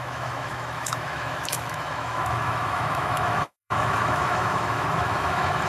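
Steady low mechanical hum, like a running engine or nearby traffic, that cuts out completely for a moment about three and a half seconds in.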